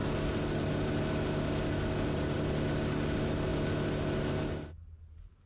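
Bass boat's outboard motor running steadily at speed, with wind and water rushing past the boat; the sound cuts off abruptly about four and a half seconds in. A single sharp click comes near the end.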